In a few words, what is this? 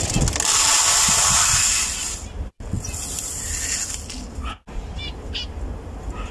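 pouring seed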